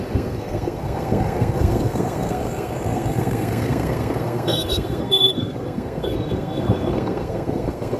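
Riding on a motorcycle in city traffic: a steady rush of wind on the microphone mixed with engine and road noise. A brief cluster of higher tones comes a little past halfway.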